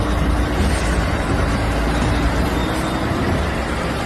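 Heavy semi-truck's diesel engine pulling a loaded lowboy trailer away, a steady low rumble that eases off as the rig moves away.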